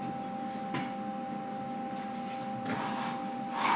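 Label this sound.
power tool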